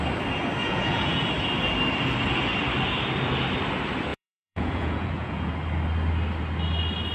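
Steady running noise of a passenger train in motion, with faint high tones twice. The sound cuts out completely for a moment a little past halfway, then resumes with a low hum underneath.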